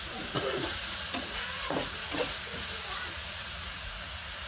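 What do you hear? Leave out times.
Food sizzling in a steel wok while a metal spatula stirs, scraping and clicking against the pan.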